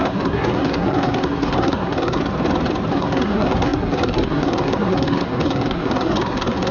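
Vintage five-cylinder diesel engine running steadily with an even, rapid run of firing pulses.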